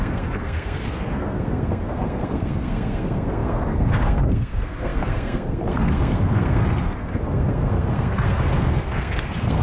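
Wind buffeting the camera microphone in flight under a paraglider: a loud, steady rushing rumble that grows heavier from about three and a half seconds in.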